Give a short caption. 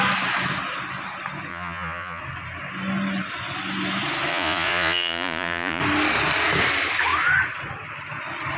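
Voices talking over the sound of road traffic, heard from inside a moving car.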